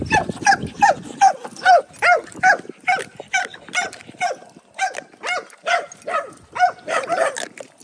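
A dog giving short, high-pitched yelps over and over, about two to three a second without a break.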